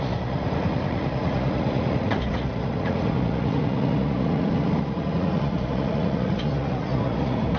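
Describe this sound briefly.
Interior running noise of a moving city transit vehicle: a steady drive hum with road noise, its pitch rising and falling gently a few times.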